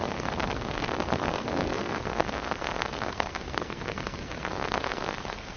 Innstraße, Innsbruck, Österreich - Rain on the umbrella
thunder and arin in the park, vogelweide, waltherpark, st. Nikolaus, mariahilf, innsbruck, stadtpotentiale 2017, bird lab, mapping waltherpark realities, kulturverein vogelweide
Innsbruck, Austria, June 2017